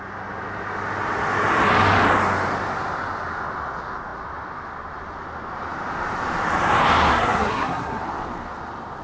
lietzow: b 96 - the city, the country & me: federal highway
cars, trucks, passenger and freight train passing by
the city, the country & me: march 5, 2013
Vorpommern-Rügen, Mecklenburg-Vorpommern, Deutschland, 5 March 2013